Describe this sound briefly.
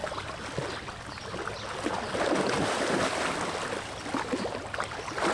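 A white tiger wading and splashing through a shallow pond, the water sloshing and splattering around its legs with many short splashes.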